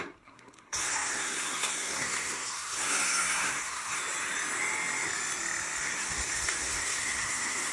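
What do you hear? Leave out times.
Dyson cordless stick vacuum running on carpet.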